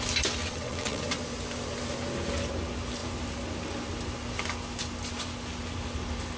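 Green-winged macaw flapping and shaking its wet feathers while bathing: a few short sharp rustles and clicks, several near the end, over a steady low hum.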